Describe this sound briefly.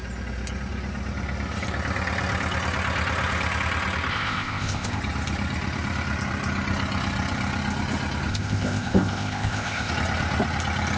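Vehicle engines running steadily.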